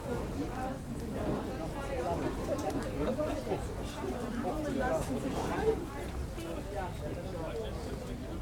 Bergisch Gladbach, Konrad-Adenauer-Platz, Wochenmarkt
17 July 2010, 12:18